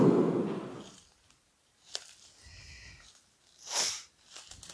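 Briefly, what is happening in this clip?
Footsteps crunching through dry fallen leaves, scattered and faint, walking down a slope.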